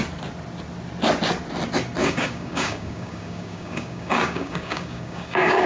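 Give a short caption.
Kitchen knife sawing lengthwise through a whole eggplant: a run of short, irregular scraping and crunching strokes.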